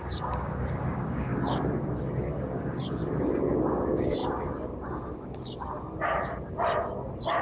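A dog barking repeatedly, with three louder barks near the end, over a steady low hum.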